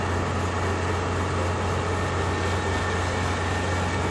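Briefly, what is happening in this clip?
Kubota combine harvester running steadily, a loud, even engine drone with a strong low hum.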